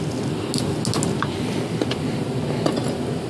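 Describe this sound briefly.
Fingers picking at tape on a small plastic wire connector: a few scattered light clicks and crinkles over faint steady room noise.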